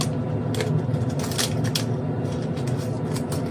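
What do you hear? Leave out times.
Light plastic clicks and rustles from handling a rapid COVID antigen test kit (the small extraction tube, swab and packaging).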